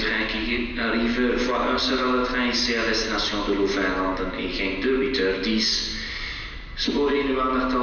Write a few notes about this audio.
Brussels, Gare Centrale Greve / Strike.